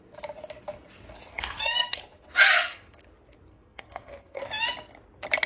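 A macaw giving three short squawking calls, about one and a half, two and a half and four and a half seconds in, with light clicks and taps in between as it handles a small glass jar.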